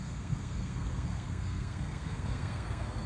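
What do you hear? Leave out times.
Low wind rumble on the microphone, with insects trilling faintly and steadily in the background.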